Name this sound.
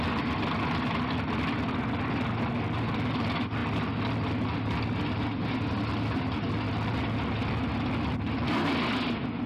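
race car engine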